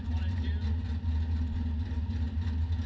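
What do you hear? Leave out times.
Dirt-track sport modified's engine idling, heard through an onboard camera inside the car.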